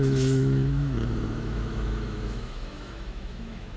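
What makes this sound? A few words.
human voice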